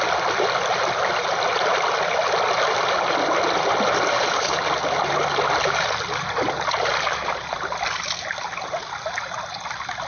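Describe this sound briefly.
River water flowing and trickling, with irregular splashes of water scooped up by hand to wash the face.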